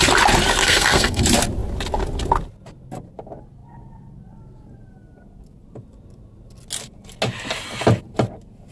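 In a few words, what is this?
washing machine valve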